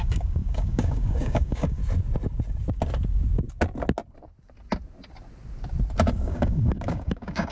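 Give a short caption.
Handling noise.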